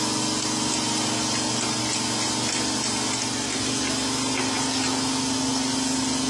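A machine motor runs with a steady hum, with a few faint clicks as the plastic mount head is handled.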